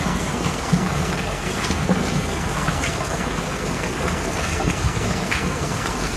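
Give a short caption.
Steady rushing water noise.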